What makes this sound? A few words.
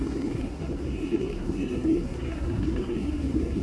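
turkey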